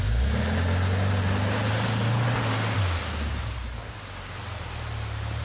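UAZ Hunter engine revving up under load as it tries to push through a deep pile of loose leaves, then easing back to a lower note about two and a half seconds in. A rushing noise rises and falls with the revs.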